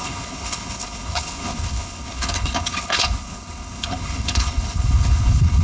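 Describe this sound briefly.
Scattered light clicks and scrapes of hands handling parts.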